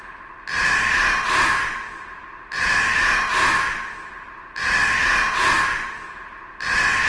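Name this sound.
sound loop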